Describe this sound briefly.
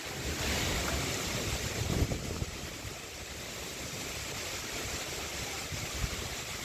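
Heavy rain with gusting wind, the hiss swelling and easing with the gusts.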